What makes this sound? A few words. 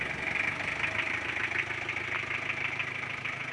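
jeep engine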